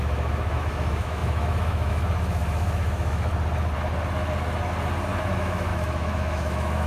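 Monster truck's engine running under load as it drives over the dirt track and up a dirt mound: a steady deep drone that gets louder about one and a half seconds in.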